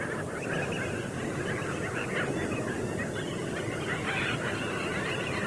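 A large flock of waterbirds on a lake calling continuously, many short overlapping calls from many birds at once.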